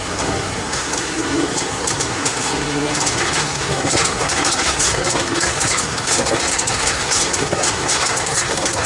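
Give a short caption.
Tube ice machine harvesting: a dense, continuous clatter of freshly released ice tubes dropping onto the ice pile in a stainless steel hopper.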